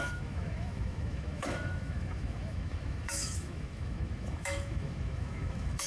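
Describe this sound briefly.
Mock-combat weapons (an axe and a sword) striking each other and a round wooden shield: about eight sharp knocks and clacks at irregular intervals, some with a brief ring.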